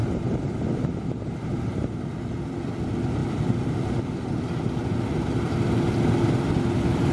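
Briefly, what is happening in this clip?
Steady mechanical drone of machinery running.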